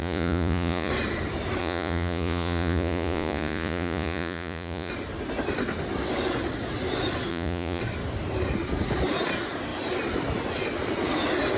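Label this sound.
freight train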